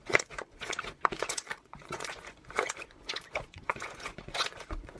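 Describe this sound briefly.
White glue-and-borax slime being squeezed and kneaded by hand, giving an irregular run of wet clicks, crackles and small pops as air is pressed through it.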